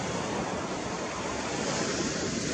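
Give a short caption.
Ocean surf breaking.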